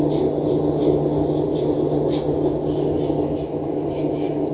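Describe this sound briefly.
Steady low room hum with a constant low drone, and faint scattered light ticks over it.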